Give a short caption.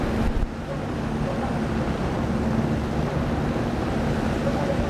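Wind buffeting the microphone over heavy rain, a steady rushing noise with a faint low hum beneath it, broken by several sharp knocks.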